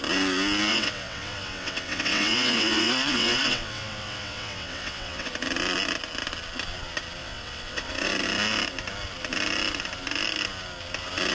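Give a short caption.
Kawasaki KX125 two-stroke motocross engine revving up and down again and again as the bike is ridden along a dirt trail, heard from a helmet-mounted camera.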